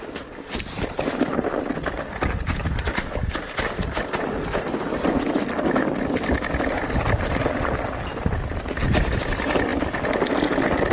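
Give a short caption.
Riding noise of an e-mountain bike on a rough trail: tyres on loose ground and a steady clatter of knocks and rattles from the bike.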